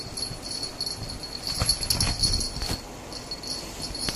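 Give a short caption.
Small collar bells jingling on and off as two kittens wrestle, with a few thumps from their bodies hitting the bed.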